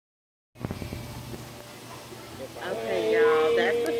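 Dead silence, then about three-quarters of a second in, restaurant room noise starts, with background chatter and a few light knocks like dishes. Near the end, voices come in, one of them holding a long note.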